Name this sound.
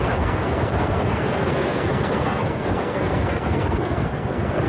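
wind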